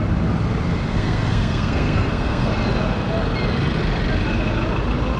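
Motorcycle riding through city traffic: steady engine and road noise with wind on the mic, and a bus running close alongside near the end.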